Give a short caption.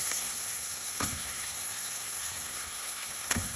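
Onions, tomatoes and green chillies sizzling steadily in oil in a stainless steel pan as a wooden spatula stirs and scrapes, with scattered knocks of the spatula against the pan.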